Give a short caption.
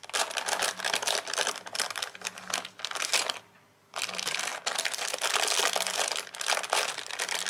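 Clear plastic packaging crinkling and rustling as a press-seal bag is opened and crochet hooks are worked out of their plastic sleeve.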